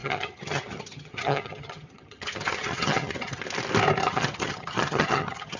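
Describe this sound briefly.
Dried fruit mix poured from its plastic bag into a clear canister: a continuous clatter of small pieces dropping in, with the bag crinkling.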